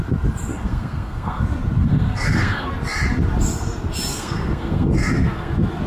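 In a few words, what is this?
crow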